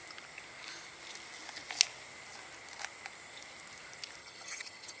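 Hands tearing a leg off a whole glazed roast chicken, with wet, sticky squishing and small crackles of skin and meat. A sharp click about two seconds in is the loudest sound. Behind it runs a steady high-pitched background tone.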